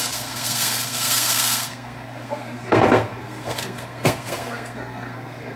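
Dry Cheerios cereal pouring from a glass measuring cup onto a metal baking sheet, a light rattling hiss for about two seconds. About three seconds in come two sharp knocks close together, then one more about a second later, over a steady low hum.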